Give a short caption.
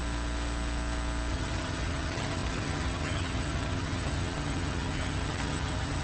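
Steady, low electrical mains hum with a few faint clicks.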